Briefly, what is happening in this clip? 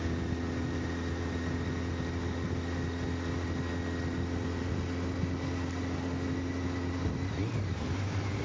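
Motorcycle engine running steadily at cruising speed, with a constant rush of road and wind noise.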